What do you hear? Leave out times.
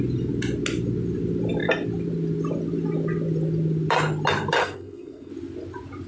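Aluminium German army mess-kit pot clinking against a small metal camp stove as it is set on top: a few light ticks.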